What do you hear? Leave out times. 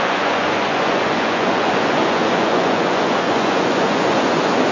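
A fast river rushing steadily.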